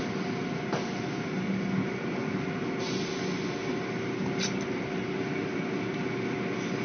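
Automatic car wash machinery running: a steady hum of motors with a few held tones, water and cloth wash strips working over a truck, a short hiss of spray about two and a half seconds in and a sharp click near the middle.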